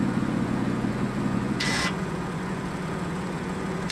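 BMW M2 Competition's twin-turbo straight-six idling through an aftermarket PCW exhaust while its exhaust valves are switched from a phone app. A short hiss about two seconds in, after which the idle note changes.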